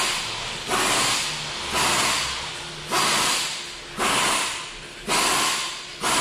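Rear brake caliper piston being turned back into its bore with a piston wind-back tool in repeated hand strokes: a scraping rasp about once a second, each starting sharply and fading.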